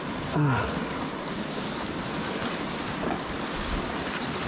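Steady rush of flowing river water, with a brief shout from a man about half a second in.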